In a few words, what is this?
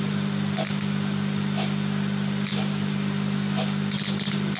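electric arc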